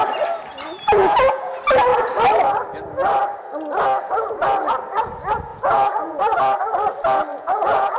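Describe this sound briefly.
A pack of bear hounds baying almost without pause at a treed black bear.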